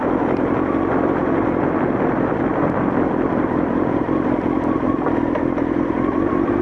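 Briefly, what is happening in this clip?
Motorcycle engine running steadily while riding along a gravel road.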